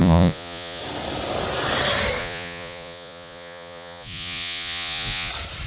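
Sur-Ron electric dirt bike riding: a thin, high motor whine over a steady hiss of tyres and wind. The sound changes abruptly about three and a half seconds in, as it cuts to another riding clip.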